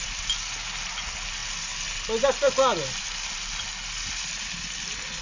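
Chopped greens sizzling steadily as they fry in a steel pan, stirred with a wooden spoon.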